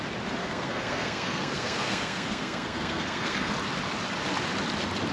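Wind buffeting the microphone over small waves splashing against a rocky seawall, a steady noise with no breaks.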